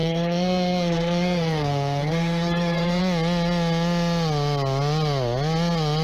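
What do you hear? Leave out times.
A low steady engine drone.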